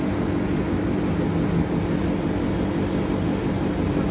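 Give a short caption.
Steady mechanical hum.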